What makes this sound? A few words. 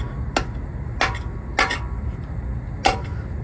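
screwdriver tapping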